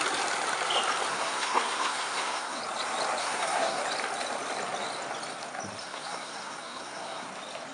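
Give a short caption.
3D-printed S-scale model train running on its track: wheels rattling with many rapid small clicks.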